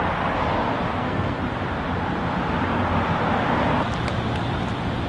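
Steady city street traffic noise, an even rush with no distinct events.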